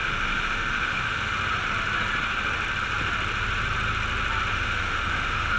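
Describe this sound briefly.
Go-kart engines idling steadily.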